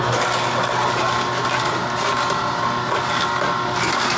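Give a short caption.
Horizontal slow masticating juicer running with a steady motor hum while produce is pushed down its chute, with intermittent crackles and clicks as the auger crushes carrot, beet and apple.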